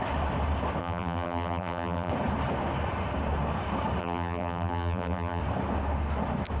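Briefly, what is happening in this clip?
Electric-hauled passenger train running at speed, heard from inside the coach: a steady, loud rumble of the wheels on the track, with a few isolated clicks.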